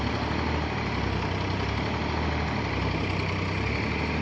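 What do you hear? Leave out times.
Diesel farm tractor engine running steadily under load as it tows a loaded trailer through deep mud.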